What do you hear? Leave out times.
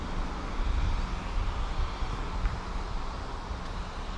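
Steady outdoor city background noise.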